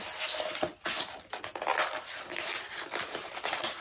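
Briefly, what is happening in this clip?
Cardboard mailer box being torn open.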